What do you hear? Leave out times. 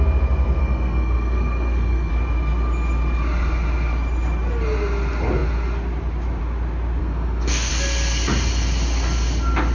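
Inside a Sotetsu 9000 series train with Hitachi IGBT-VVVF inverter control: faint inverter tones and a short falling whine as the train brakes to a stop over a steady low hum.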